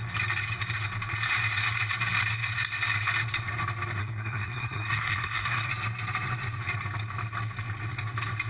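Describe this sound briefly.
Rally car's engine running hard at speed, heard from inside the stripped cabin as a steady loud drone, with gravel noise from the tyres and a few sharp knocks from stones or bumps hitting the car.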